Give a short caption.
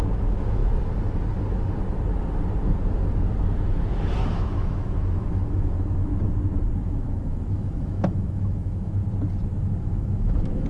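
Car engine and road noise heard from inside the cabin, a steady low rumble.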